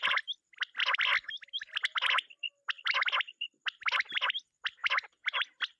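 Female quail calling: a quick run of short, rasping, rattled bursts, about one or two a second with brief gaps. It is a recorded call of the kind played as a lure to draw quail.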